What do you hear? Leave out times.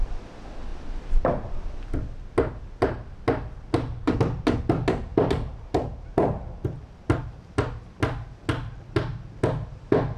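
Hammers driving nails into wooden roof boarding and battens.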